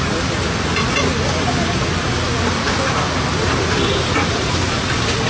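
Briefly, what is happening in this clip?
Water sizzling on a hot flat-top dosa griddle as it is splashed on and spread, a steady hiss with steam, with a few sharp clicks of the metal pot and utensil.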